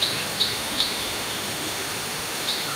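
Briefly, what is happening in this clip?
A bird calling faintly.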